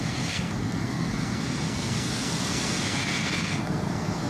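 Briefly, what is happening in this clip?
Cessna 208B Grand Caravan EX's single PT6A turboprop engine and propeller during a takeoff run.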